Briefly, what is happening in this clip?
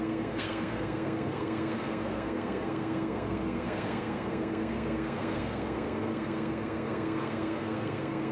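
Steady mechanical hum with a low droning tone, like machinery running nonstop.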